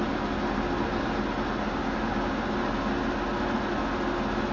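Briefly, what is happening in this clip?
Steady machine hum with several low steady tones.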